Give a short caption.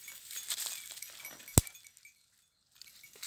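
Small bells on a goat herd's collars tinkling irregularly as the goats browse, over a crackle of dry brush and twigs being pushed through.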